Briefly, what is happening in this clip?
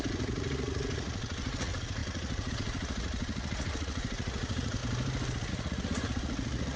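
Single-cylinder four-stroke enduro motorcycle engine running under way, its pitch rising and falling with the throttle several times.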